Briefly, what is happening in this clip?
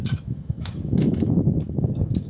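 Metal clinks and scrapes of a bolt, nut and box spanner as a bolt is fitted into a satellite dish stand's steel brace and tightened.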